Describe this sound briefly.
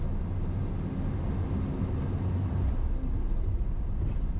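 Caterpillar 335 Next Gen excavator's diesel engine running steadily as the machine works.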